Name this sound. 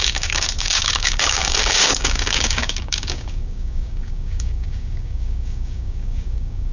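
card pack wrapper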